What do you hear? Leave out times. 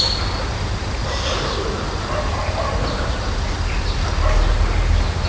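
Outdoor ambience.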